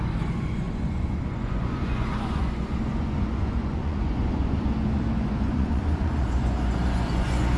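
Heavy cargo trucks and other highway traffic driving past close by: diesel engines running under tyre and road noise, steady throughout.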